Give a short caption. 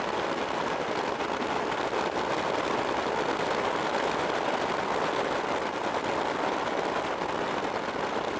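Steady wind rush over a camera mounted on a motorcycle riding at road speed, with the bike's running noise buried in it.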